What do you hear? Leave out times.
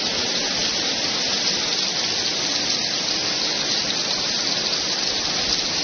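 Heavy rain pouring down steadily in a sudden storm, a dense, even hiss of falling water.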